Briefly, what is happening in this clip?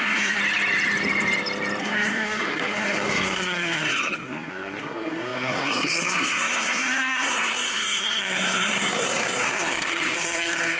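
Ford Falcon sedan doing a burnout: the engine is revved hard, its pitch rising and falling, while the spinning rear tyres screech.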